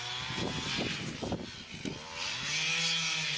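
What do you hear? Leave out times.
Chainsaw running in a felling cut through the base of a large tree trunk. Its engine note dips under load and climbs again several times.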